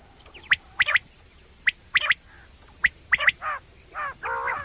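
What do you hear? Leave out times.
A male quail calling over and over, the 'wong wong' call: a long run of short pitched notes in quick succession.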